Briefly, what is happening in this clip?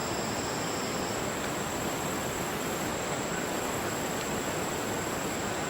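Steady, high-pitched insect trill over a constant hiss.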